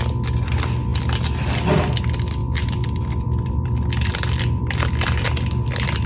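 Plastic slime packaging crinkling and clicking in the hands as a small slime container is unwrapped and opened, over a steady low hum.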